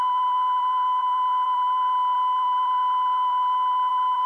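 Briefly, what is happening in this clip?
Soviet television test tone: a single unbroken high-pitched beep held at an even level, broadcast under the UEIT test card after close-down to show the station is off programme but still transmitting. A faint hiss lies underneath it.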